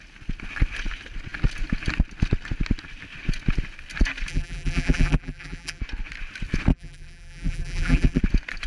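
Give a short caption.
Full-suspension mountain bike riding downhill.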